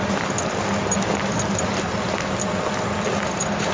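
Slow footsteps, about one step a second, with faint short high chirps between them.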